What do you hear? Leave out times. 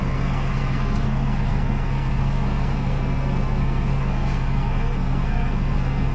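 Diesel engine of a Menzi Muck M335 walking excavator running steadily with a constant low hum, heard from inside the cab.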